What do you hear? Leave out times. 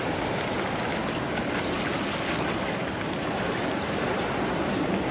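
Small sea waves lapping and splashing against the boulders of a rocky breakwater: a steady wash of water with fine splashes throughout.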